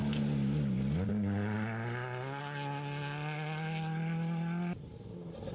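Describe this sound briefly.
Rally cars passing one after another on a gravel stage, their engines revving hard, rising and falling in pitch through lifts and gear changes.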